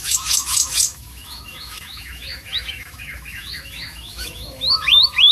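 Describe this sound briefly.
Male black-naped monarch singing.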